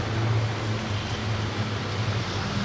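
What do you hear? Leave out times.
A steady low machine hum over a faint even background noise.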